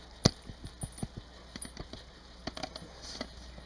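Handling noise from a dog harness and its metal buckle and clips: a string of irregular clicks, light knocks and small jingles, with one louder knock about half a second in.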